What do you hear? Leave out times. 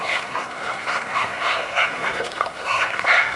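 A flock of birds calling: many short, overlapping calls throughout, with scattered sharp clicks.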